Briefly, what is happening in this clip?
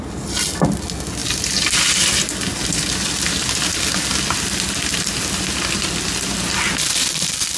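Breaded meat cutlets frying in oil on a nonstick griddle, sizzling.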